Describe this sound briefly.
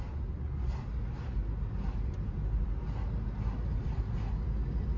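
Car driving along a town road, heard from inside the cabin: a steady low rumble of engine and tyre noise.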